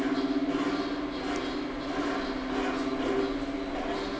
recording of the sound of oscillating fans at the photo museum next to the police check in office - hampi, india - feb. 2008
karnatika, india, 19 February 2007